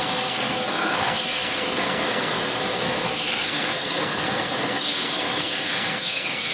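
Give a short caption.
Wafer biscuit production line machinery running.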